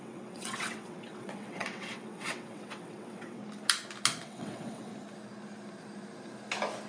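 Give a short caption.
Liquid seasoning dripping and pouring into a small saucepan of broth, with scattered clicks and clinks of a spoon and bottles against the pan, over a steady low hum.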